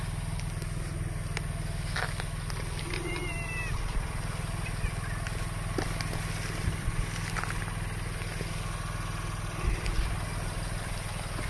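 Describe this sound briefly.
Cats handled close to a phone.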